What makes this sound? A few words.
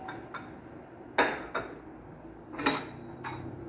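dishes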